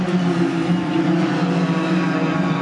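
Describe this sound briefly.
Engines of a pack of racing pickup trucks running together.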